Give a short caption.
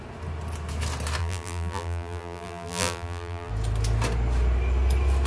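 Kitchen knife chopping fried chicken on a wooden cutting board: irregular knocks of the blade on the board.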